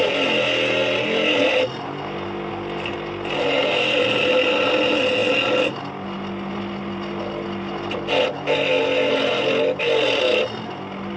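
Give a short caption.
Bench grinder motor running with a steady hum while a metal boat hook is pressed against the grinding wheel again and again.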